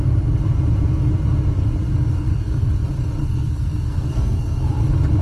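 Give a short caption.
Armstrong gas furnace firing, with its burners lit and the blower running: a loud, steady rumble.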